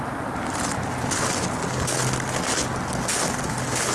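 Footsteps crunching on landscaping gravel, about one step every half second or so, starting about a second in, over a steady low hum.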